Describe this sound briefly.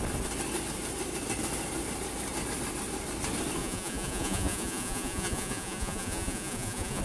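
Narrow-gauge railway vehicle rolling along the track: a steady rumble of wheels on rail with clickety-clack over the rail joints, and a thin steady whine above it.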